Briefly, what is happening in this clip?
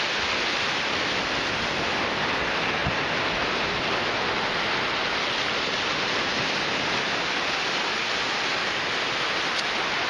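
Ocean surf washing onto a sandy beach: a steady, even rush of noise with no separate wave crashes standing out.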